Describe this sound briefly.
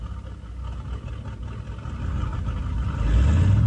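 A vehicle engine rumbling and revving.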